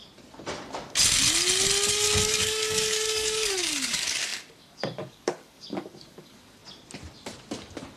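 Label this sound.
electric motor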